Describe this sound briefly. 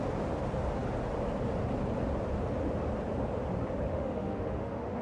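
A large reindeer herd trampling through snow.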